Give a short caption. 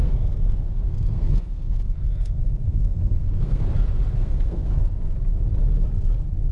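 Volvo XC40 T5 AWD being driven: a steady, loud low rumble of the car in motion, with a few sharp knocks along the way.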